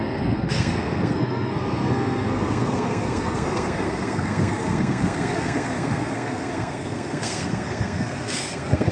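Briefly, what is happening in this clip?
Diesel engines of tractor-unit trucks with tipper semi-trailers running as the trucks move off, with three short hisses of air.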